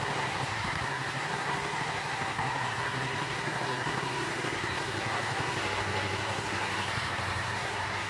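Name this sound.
motorcycle engine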